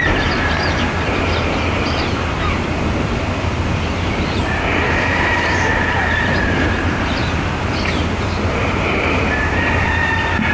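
Distant bird calls: a short chirp right at the start, then longer, drawn-out calls about four and a half seconds in and again near the end, with a couple of faint taps between them.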